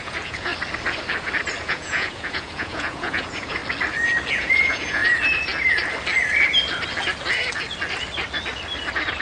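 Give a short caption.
A flock of white domestic ducks quacking continuously, many calls overlapping.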